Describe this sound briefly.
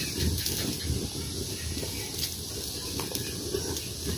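Soup broth boiling hard in a wok over a wood fire, a steady low bubbling with a faint hiss of steam.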